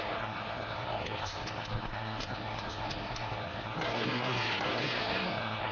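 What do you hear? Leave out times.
Gunshots at a shooting range: several sharp reports at uneven intervals.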